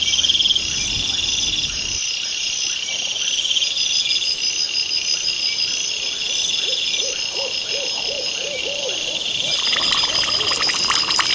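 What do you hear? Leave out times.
Night insects chirping in a steady repeating pattern.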